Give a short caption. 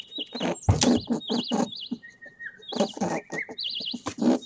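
High-pitched animal calls.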